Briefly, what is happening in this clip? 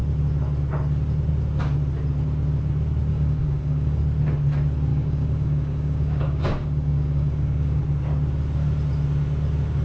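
1985 Mazda RX-7 GSL-SE's rotary engine idling steadily at a fairly low idle while it warms up after a cold start, with its emissions air pump still running. A few light clicks sound over it.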